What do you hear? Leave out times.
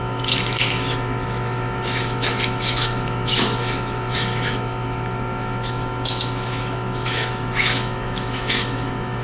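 Mud crab shell being cracked and picked apart by hand: sharp cracks and clicks at irregular intervals.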